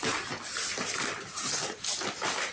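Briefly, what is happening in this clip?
Metal zipper drawn around a Louis Vuitton monogram canvas cosmetic pouch packed full of makeup, mixed with rubbing and scraping of the coated canvas as it is handled.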